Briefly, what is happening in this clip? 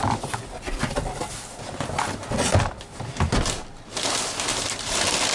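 A cardboard shipping box being opened by hand: scattered knocks and key clinks with tearing of tape and cardboard.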